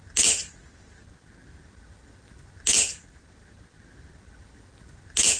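Teal Krake Raken balisong trainer's handles clacking together as the knife is flipped: a quick double metal click three times, about every two and a half seconds, as the trick repeats.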